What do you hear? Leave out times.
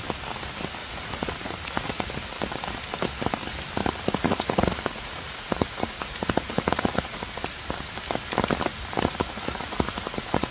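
Heavy rain falling steadily on stone and leaves, with many sharp drop taps close by.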